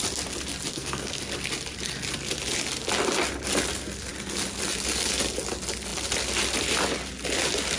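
Plastic packaging crinkling and rustling as it is handled and unwrapped, with a few louder crackles about three and a half seconds in and near the end.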